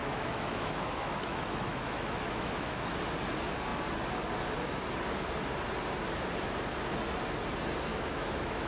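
Steady, even rushing noise of city street traffic, with no distinct events standing out.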